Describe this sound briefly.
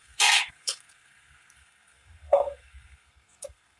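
Water poured from a glass into a pressure cooker over washed dal.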